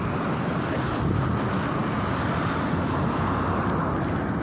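Steady outdoor background noise: a low rumble of road traffic and wind on the microphone.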